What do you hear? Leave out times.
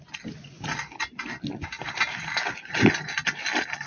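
A raccoon eating treats from a stainless steel bowl of nuts and dates: chewing and rummaging, with many small clicks of food against the metal.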